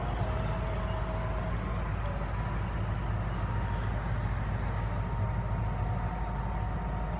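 Pakistan Railways ZCUP-30 diesel-electric locomotive passing at slow speed, its engine giving a steady low rumble that holds at an even level.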